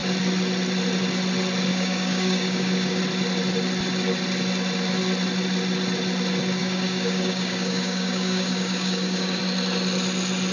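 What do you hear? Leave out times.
CNC milling machine's spindle running steadily as a tapered cutter mills a raised logo into a metal branding-iron blank: a constant hum with a hiss of cutting over it.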